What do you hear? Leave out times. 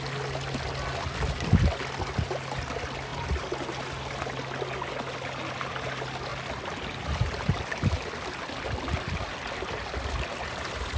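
A steady rushing hiss.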